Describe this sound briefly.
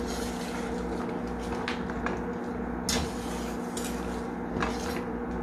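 Soft scrapes and light knocks of a knife and hands moving chopped zucchini and onion off a wooden cutting board onto a plate.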